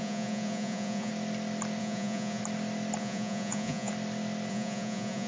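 Computer mouse clicking: six short, sharp clicks at uneven intervals over a steady low hum.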